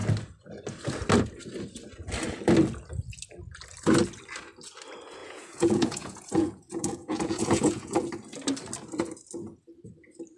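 Seawater splashing and dripping in irregular bursts as wet collapsible netting traps are hauled out of the sea over the side of a wooden outrigger boat.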